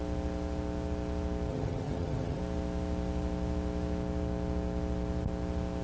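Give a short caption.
Steady electrical mains hum with a buzz of evenly spaced overtones and a faint hiss, the residual noise of a blank soundtrack.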